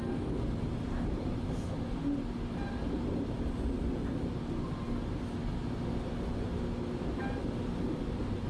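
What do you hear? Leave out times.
Running noise inside a Metrolink commuter train car moving at speed: a steady rumble with a constant low hum.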